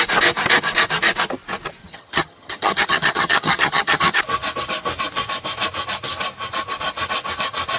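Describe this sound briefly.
Rapid rasping strokes of a blade working on bamboo, in three long runs broken by short pauses.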